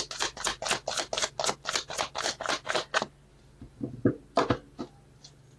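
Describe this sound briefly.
A small deck of cards being shuffled in the hands.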